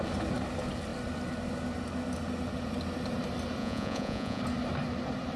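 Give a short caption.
Hyundai crawler excavator's diesel engine running steadily under digging load, with the steel bucket scraping and knocking against rocky soil.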